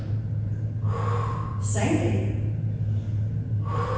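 A woman breathing audibly with effort during a lying core and leg exercise: several short, partly voiced breaths over a steady low hum.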